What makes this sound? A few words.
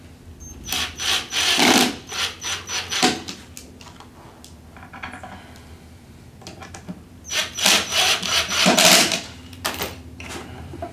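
impact driver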